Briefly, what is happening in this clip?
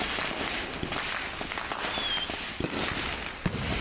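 Fireworks going off in a continuous barrage of rapid bangs and crackles.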